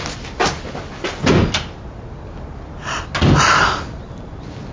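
A door shutting with a thud about three and a half seconds in, among a few quieter knocks and soft footfalls.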